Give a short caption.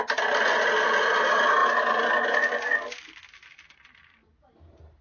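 Small balls rolling and clattering through a long tube of LEGO DUPLO pipe pieces, picked up by a piezo contact mic on the tubes. A few clicks come first.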